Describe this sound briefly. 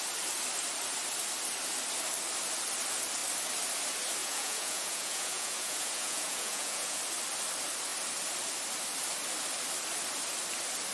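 Heavy rain pouring down in a steady, unbroken hiss, hard enough to flood the street.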